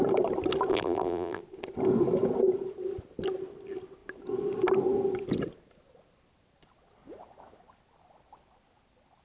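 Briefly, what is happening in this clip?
Water gurgling and sloshing over an action camera's waterproof housing as it dips under the sea surface, with many sharp clicks, in two long stretches with a near-silent pause between them.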